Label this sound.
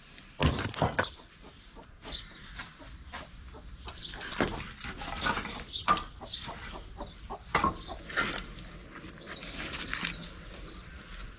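hatchet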